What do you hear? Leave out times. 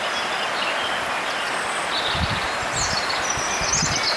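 Wild birds chirping and singing in short scattered phrases over a steady outdoor background hiss.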